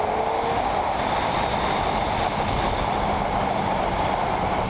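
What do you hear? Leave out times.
Honda CBR600RR's inline-four engine running under way, with steady wind and road rush.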